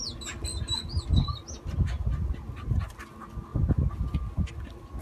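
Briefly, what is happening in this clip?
Irregular low thuds and rumbles run throughout.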